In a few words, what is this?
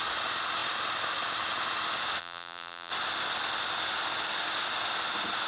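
cordless drill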